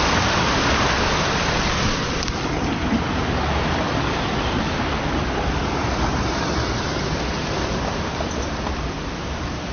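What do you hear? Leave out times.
Rushing water of a waterfall.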